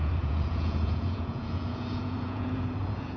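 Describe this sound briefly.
1990 International flatbed truck's engine pulling away and driving off.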